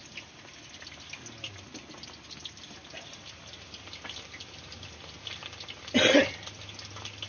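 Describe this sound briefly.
Battered meat kebabs deep-frying in hot oil in a steel kadhai, the oil sizzling and crackling steadily.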